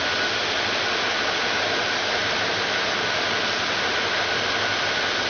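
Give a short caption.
Hinge edge polishing machine running, its abrasive belts making a steady hiss with a faint, steady whine above it.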